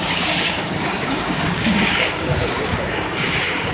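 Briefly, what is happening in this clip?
Rushing floodwater.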